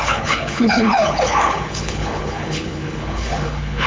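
Dog whining: a few short cries that rise and fall in pitch about a second in, then quiet apart from a steady low room hum.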